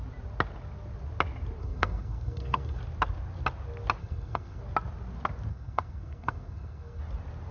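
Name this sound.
knocking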